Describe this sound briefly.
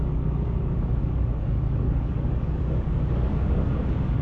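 Yamaha motor scooter riding in dense city traffic: a steady low engine and road rumble under a continuous wash of surrounding traffic noise.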